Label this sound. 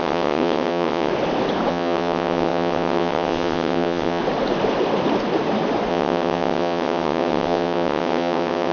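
river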